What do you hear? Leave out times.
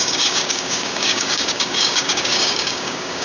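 Printed copy paper, an enlarged dollar-bill print, crinkling and rubbing as fingers crease and shape origami folds by hand. It comes in irregular bursts with a few sharper crackles.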